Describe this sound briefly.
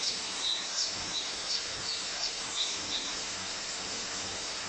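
A small bird calling.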